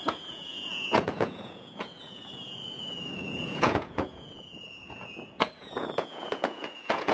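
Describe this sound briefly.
Fireworks display: a rapid, irregular series of bangs.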